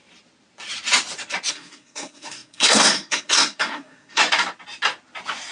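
Clothing being handled and laid out: irregular rustles and swishes of fabric, the loudest about two and a half seconds in.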